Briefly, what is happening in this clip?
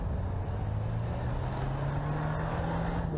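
Steady traffic and road noise heard from a moving bicycle. A pickup truck passes close alongside.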